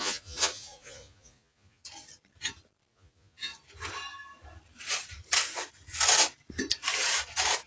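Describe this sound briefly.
Apple being peeled with a metal hand peeler: a run of faint, irregular scraping strokes as the blade shaves off the skin.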